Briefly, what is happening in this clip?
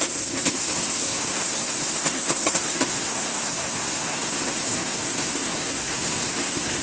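PP/PE film pelletizing line with a 100 mm screw extruder running: a loud, steady machine noise with a high hiss and a low hum.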